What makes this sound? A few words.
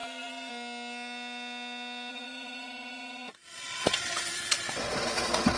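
vacuum sealer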